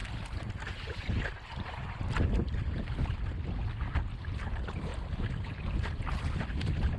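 Strong wind buffeting the microphone in a deep steady rumble, over choppy water splashing around the kayak in short irregular slaps.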